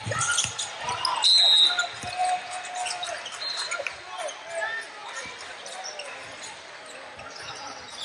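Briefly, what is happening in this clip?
Basketballs bouncing on a hardwood gym floor during play.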